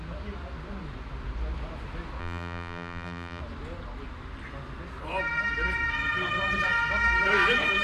Stoppenberg, Essen, Deutschland - essen, stoppenberg, kiosk and bus station
An einer Trinkhalle nage einer Busstation. Der Klang der Stimmen der Stammgäste die davor stehen und ein startender und abfahrender Bus.
At a kiosk. The sound of the voices of the frequenters standing in front and a bus starting and departing.
Projekt - Stadtklang//: Hörorte - topographic field recordings and social ambiences